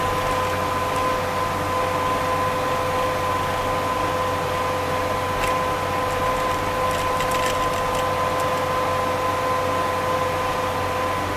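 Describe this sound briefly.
Steady road and engine noise inside a vehicle's cabin while driving at highway speed, with a constant whine and a low hum running under it.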